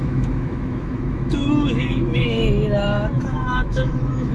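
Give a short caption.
Steady engine and road rumble inside a moving car.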